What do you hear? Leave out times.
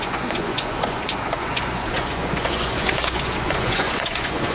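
A 4x4's engine rumbling steadily, heard inside the cabin as it crawls along a rough dirt track, with scattered knocks and rattles from the bumpy ride and bushes brushing and scraping against the body.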